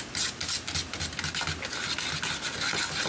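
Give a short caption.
Metal palette knife stirring and scraping thick paint in a small plastic cup: a steady run of short scrapes and soft knocks against the cup, blending added blue into purple paint.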